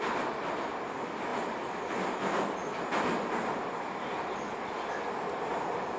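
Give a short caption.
81-723.1 metro car running at speed, heard from inside the car: a loud, steady rumble of wheels and running gear.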